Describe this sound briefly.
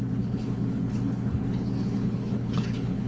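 Scissors cutting paper, a few faint snips and rustles of the sheet, over a steady low hum.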